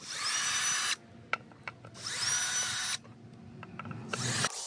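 Milwaukee Fuel cordless driver spinning out the bolts that hold the plastic insert in a BYD Atto 3 alloy wheel. It runs twice for about a second each, its whine rising as the motor spins up and then holding steady, with a short third run near the end and a few clicks in between.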